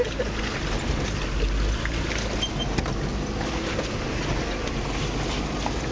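Vauxhall Frontera Sport heard from inside the cabin, its engine running steadily as it drives slowly over a rough off-road forest track. A few sharp knocks and rattles from the body come as it crosses the uneven ground.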